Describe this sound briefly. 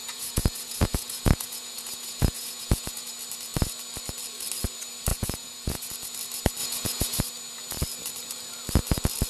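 MIG welder tack-welding the sheet-metal body of a 1954 VW Beetle during rust repair: short sputtering crackles of the arc, one burst per tack, coming in quick irregular clusters with brief pauses between them.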